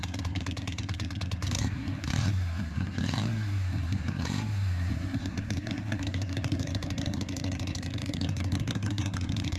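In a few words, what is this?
motorcycle engine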